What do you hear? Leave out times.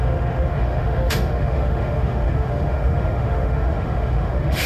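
Two CN diesel freight locomotives, a GE ES44DC and an EMD SD75I, running slowly past with a steady low engine rumble.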